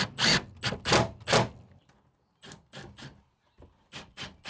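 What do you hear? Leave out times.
Irregular knocks and thunks of a metal electrical panel box being fastened against wooden framing, coming in short clusters of several sharp strikes.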